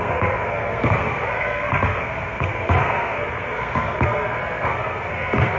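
Basketball being dribbled on a hardwood gym floor: sharp bounces at an uneven pace, about one every half second to a second.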